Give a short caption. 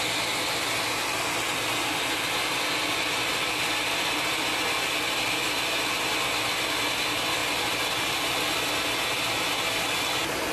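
Band sawmill at work: its large multi-cylinder engine running steadily under the steady din of the mill.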